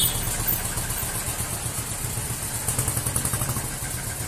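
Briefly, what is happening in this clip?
Motorcycle and tractor engines running and passing at close range.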